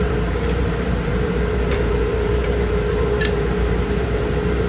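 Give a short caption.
A machine runs loudly and steadily with a constant whine.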